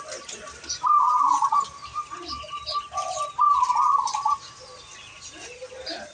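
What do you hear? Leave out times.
Caged zebra dove (perkutut) cooing in repeated phrases of quick rolling notes.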